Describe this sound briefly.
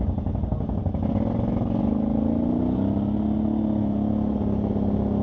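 Off-road side-by-side's engine running.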